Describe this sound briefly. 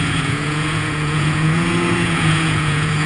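Snowmobile engine running under way, its pitch rising and falling repeatedly with the throttle, over a steady hiss.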